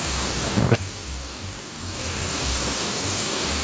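Large waterfall's water rushing steadily, with one brief knock about a second in.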